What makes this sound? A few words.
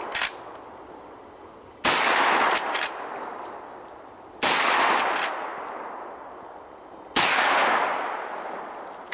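rifle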